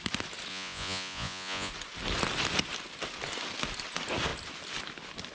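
Footsteps crunching and sliding through fallen leaves on a steep slope, an uneven patter of rustles and small cracks that swells louder about two seconds in.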